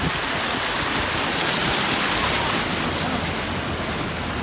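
Floodwater rushing and splashing around a car's tyres and body as it drives slowly through a flooded street; a steady rush, a little louder midway.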